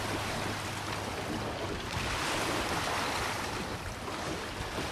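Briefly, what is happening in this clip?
Wind buffeting the microphone and choppy lake waves splashing against the hull of a small sailboat under sail, with scattered sharp slaps and knocks.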